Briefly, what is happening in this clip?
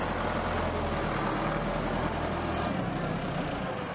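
Farm tractor's engine running steadily while the tractor pushes soil with a front dozer blade.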